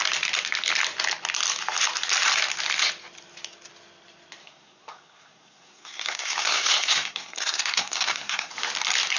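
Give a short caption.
Plastic outer wrapper and foil inner packet of a pack of puff pastry crinkling as they are opened and peeled back by hand. It comes in long stretches of crackling.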